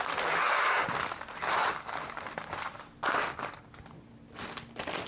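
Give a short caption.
Small plastic bags of diamond-painting drills crinkling and rustling as a bundle of them is handled.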